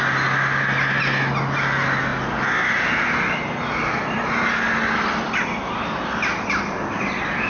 Rathgannon, Warrenpoint, Newry, UK - Rathgannon Competing Crow Colonies
Recorded with a Roland R-26 and a pair of DPA 4060s
26 May 2018, ~20:00